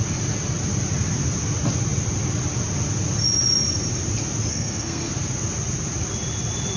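Steady low background rumble with a constant high hiss, with no call from the monkey; a brief thin whistle sounds about three seconds in and a fainter one near the end.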